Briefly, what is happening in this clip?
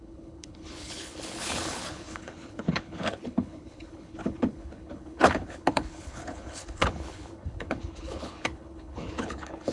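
Hands opening a Volvo C30's plastic air-filter box and pulling out the pleated paper filter: scattered clicks, knocks and scraping of plastic and paper, over a faint steady hum.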